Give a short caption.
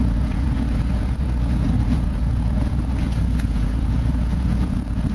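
Off-road 4x4 heard from inside the cabin as it drives along a muddy track: a steady low engine and drivetrain rumble with no marked revving.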